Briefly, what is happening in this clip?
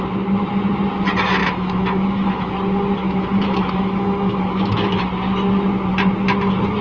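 Hyundai crawler excavator's diesel engine running steadily under digging load, a constant droning hum, with a few brief knocks and scrapes as the bucket works through wet mud and rock.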